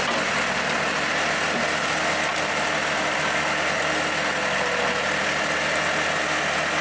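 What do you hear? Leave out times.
Truck engine idling steadily, with a few sharp knocks.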